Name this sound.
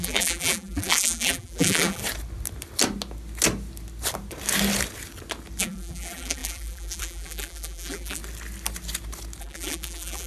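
slime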